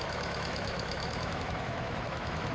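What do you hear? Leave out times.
Farmall Super C tractor's four-cylinder engine running steadily while dragging an implement over loose dirt.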